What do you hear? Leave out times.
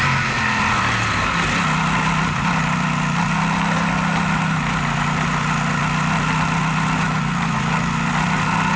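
Yamaha Super Tenere's parallel-twin engine running steadily under way.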